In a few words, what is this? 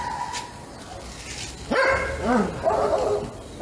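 dog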